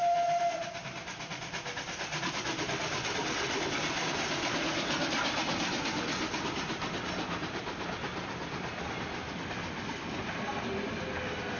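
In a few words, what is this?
train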